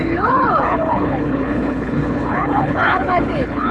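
People talking, their voices coming and going, over a steady low hum.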